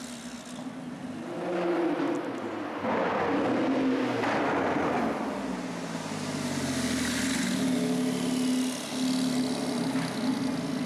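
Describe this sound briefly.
Porsche 991 Turbo S twin-turbo flat-six revving and accelerating past in street traffic, its note rising and falling several times as it passes and pulls away.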